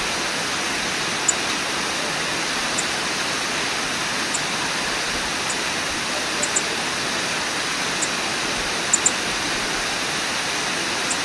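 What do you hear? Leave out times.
Brooks Falls waterfall: white water pouring over the falls in a steady, even rush.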